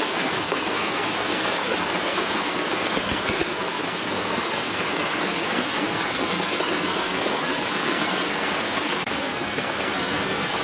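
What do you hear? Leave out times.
Shallow rocky stream running.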